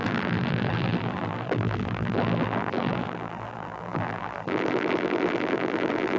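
Battle sounds of gunfire: a loud gun blast with a long rumbling decay, a few separate shots, then a sustained burst of rapid machine-gun fire lasting about two seconds, starting a little past the middle.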